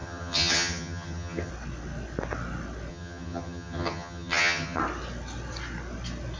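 Scattered sharp clicks and knocks, about seven, from hands handling the small metal and plastic parts of a homemade thermoacoustic engine and a disposable lighter on a table; the loudest is a little under four and a half seconds in.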